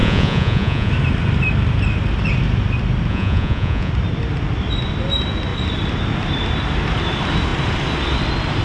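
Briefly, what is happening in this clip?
Busy city street traffic: a steady wash of passing vehicle engines and tyre noise, with scattered voices.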